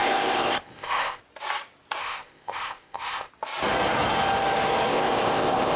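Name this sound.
vacuum cleaner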